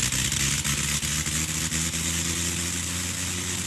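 Gnome Monosoupape rotary aero engine and its propeller running steadily just after catching, the pitch creeping up slightly as it picks up speed.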